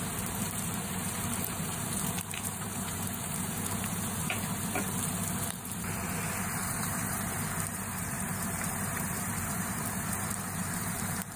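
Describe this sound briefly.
Tempura-battered cup yakisoba noodles deep-frying in a shallow pan of hot oil: a steady loud sizzle with scattered sharp pops and crackles.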